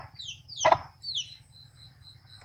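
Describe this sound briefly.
Domestic hen clucking in short, intermittent calls, with a thin, steady high-pitched tone behind them.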